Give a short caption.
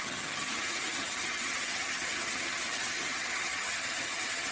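Tramontina 10.8 V cordless drill-driver running steadily at full speed, its 8 mm masonry bit grinding into cement mortar and ceramic brick. It is a continuous whir with no hammering, as this drill has no impact mode.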